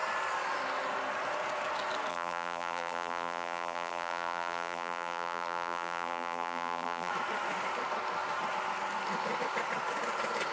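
HO scale model intermodal train of double-stack container well cars rolling past on the track: a steady rolling noise of small metal wheels on rail, with a few light clicks near the end.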